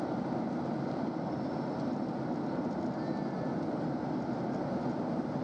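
Steady cabin noise of a Boeing 737-800 in flight: the even rush of engines and airflow heard from inside the passenger cabin.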